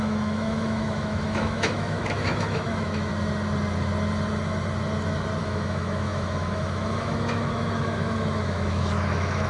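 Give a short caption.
John Deere tracked excavator's diesel engine running steadily under hydraulic load.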